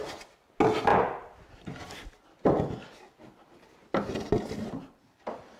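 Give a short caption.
Pine and white oak boards being handled and set down on a wooden workbench.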